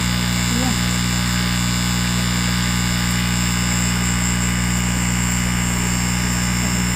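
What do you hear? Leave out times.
A steady, unchanging low hum with a thin high whine above it, holding at one level throughout. Faint snatches of voices come through now and then.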